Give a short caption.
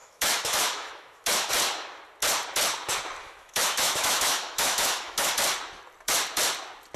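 Rapid pistol fire from a competitor shooting a USPSA stage. The shots come in quick pairs and short strings, broken by brief pauses between shooting positions, each shot with a short echo.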